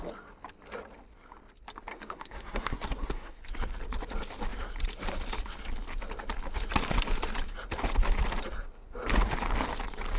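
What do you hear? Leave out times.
Mountain bike being ridden fast down a dirt downhill trail, heard from a camera on the bike or rider: a heavy low rumble of wind on the microphone, with the tyres and frame clattering over bumps and roots in constant rapid knocks.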